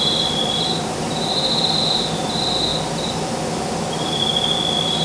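Crickets trilling in repeated spells, two at slightly different pitches that overlap and alternate, with a short pause about midway, over a low steady background hum.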